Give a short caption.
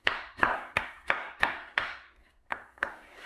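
Kitchen knife chopping on a cutting board: a few spaced knocks.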